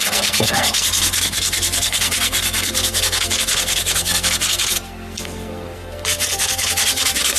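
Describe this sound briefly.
Sandpaper rubbed by hand over a carved knife handle in quick back-and-forth strokes, rounding off its hard edges.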